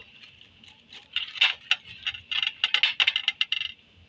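Plastic bag crinkling as it is handled: a quick, irregular run of light crisp crackles starting about a second in and stopping just before the end.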